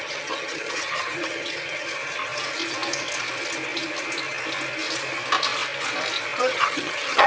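Kitchen tap running steadily into a stainless steel sink as a metal box grater is rinsed under the stream. Near the end there are a few sharp clinks and knocks, the loudest just before it ends.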